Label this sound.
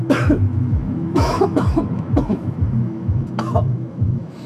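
cough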